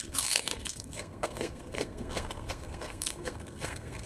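Raw onion bitten into with a loud, crisp crunch about half a second in, then chewed with repeated sharp crunches.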